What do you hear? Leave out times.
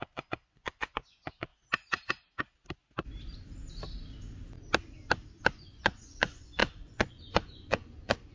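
Hand work on wood.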